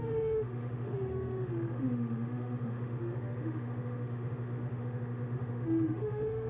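Steady hum of a bathroom ceiling exhaust fan. Over it, a few short wordless hums from a person's voice sliding in pitch, near the start and again about five and a half seconds in.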